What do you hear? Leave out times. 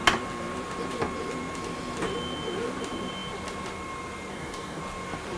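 The electric slide-out mechanism of a Newmar Dutch Star motorhome runs, extending the slide room with a faint, steady motor whine and a few light clicks.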